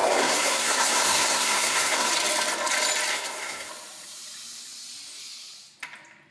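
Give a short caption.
A Kohler Kingston commercial toilet flushing on its flush valve.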